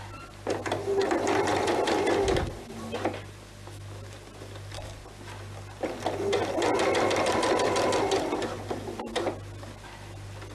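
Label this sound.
sewing machine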